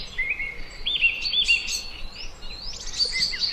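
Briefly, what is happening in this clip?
A chorus of many small birds chirping and trilling without a break.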